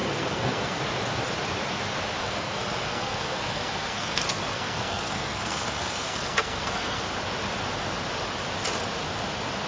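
Steady rushing of river water, with a few short sharp clicks.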